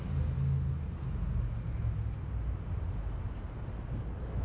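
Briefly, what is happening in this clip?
Steady road-traffic rumble from the harbourside road and the elevated highway beside it.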